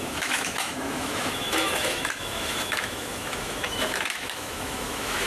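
Scattered clinks and knocks of a large aluminium vessel as cooked rice is handled in it, over a steady background hiss.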